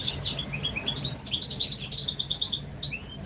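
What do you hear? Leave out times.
Goldfinches chirping.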